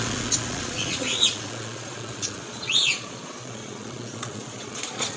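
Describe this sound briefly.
Small caged birds chirping in short, scattered calls, with wing flutters and a few sharp clicks against the cage, over a steady low background hum.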